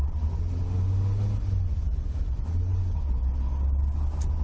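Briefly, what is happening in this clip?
Toyota AE86 Corolla running at speed on an expressway with a steady drone of engine and road noise.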